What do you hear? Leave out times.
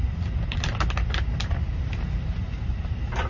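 Pork broth at a rolling boil in a pan on a portable butane stove, with scattered popping ticks, the plastic bag crinkling and kimchi slopping in as it is squeezed into the pot, over a steady low rumble.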